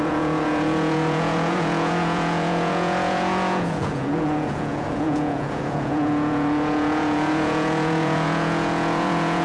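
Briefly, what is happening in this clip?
Turbocharged four-cylinder engine of a SAAB 900 race car running hard, heard from inside the cabin.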